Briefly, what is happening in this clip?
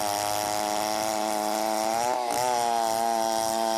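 Big Stihl two-stroke chainsaw idling.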